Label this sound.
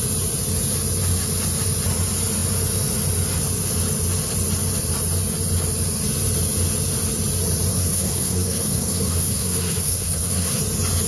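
airbrush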